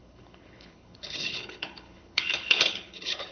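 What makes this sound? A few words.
steel tube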